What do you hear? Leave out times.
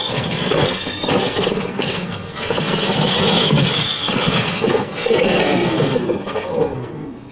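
Electric radio-controlled monster trucks (Tamiya Clod Buster-style) racing on dirt: a high motor-and-gear whine that wavers with the throttle, broken by several knocks as the trucks bounce and land.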